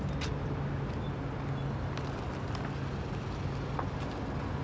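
Car running, heard from inside the cabin: a steady low hum with a few faint clicks.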